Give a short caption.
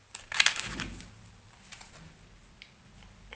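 A deck of tarot cards shuffled by hand, faint.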